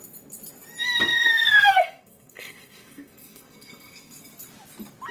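A person imitating a horse's whinny: one loud, high call about a second long, falling in pitch at the end. It is the noise that cues the dog to eat.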